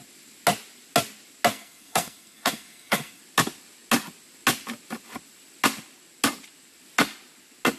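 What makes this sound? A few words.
wood chopping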